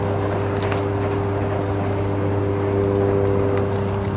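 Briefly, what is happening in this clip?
A steady low hum of several constant tones that does not rise or fall, over a light background hiss.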